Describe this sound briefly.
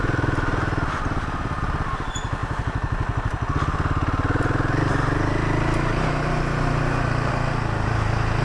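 Royal Enfield Himalayan 450's single-cylinder engine running as the bike is ridden off-road, its note shifting up and down with the throttle.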